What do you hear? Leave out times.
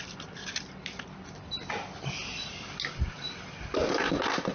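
Handling noise: scattered clicks and knocks of tools being moved and set down, over a low background.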